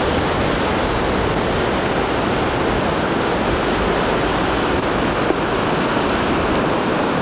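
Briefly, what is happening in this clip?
Steady rushing of a swollen mountain stream in flood, its water tumbling over boulders.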